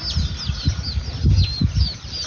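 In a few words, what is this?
rooster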